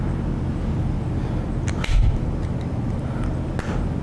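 Steady low room hum, with a sharp click a little over one and a half seconds in followed by a soft thump, and another sharp click about three and a half seconds in.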